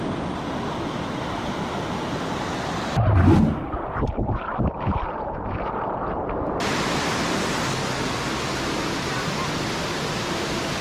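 Mountain waterfall rushing steadily down rock slabs. About three seconds in, the sound turns muffled for a few seconds, with a few loud low thuds, as water washes over the camera's microphone, then the open rush comes back.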